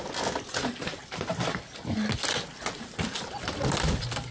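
Scattered clicks and knocks, like things being handled, with a louder thump about three and a half seconds in.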